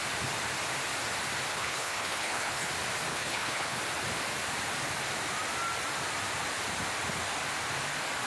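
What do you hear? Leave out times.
Large man-made waterfall fountain: water sheeting down a grooved wall and crashing into the foaming basin below, a loud, steady rushing and splashing.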